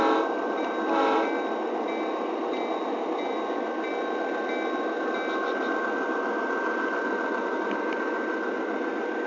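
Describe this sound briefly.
Model train running on a model railroad: a steady small-motor whir and wheel noise on the rails.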